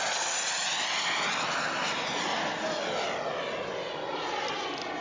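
Twin JetCat 120 model jet turbines of a large radio-controlled English Electric Lightning running at speed in a flypast: a loud, steady jet rush whose tone sweeps and shifts as the model passes, easing off slightly as it climbs away.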